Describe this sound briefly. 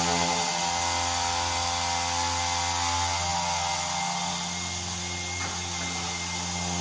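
Small handheld car polisher with a foam pad running against a painted door panel during a fine finishing-polish pass. It is a steady motor hum whose pitch shifts slightly a few times.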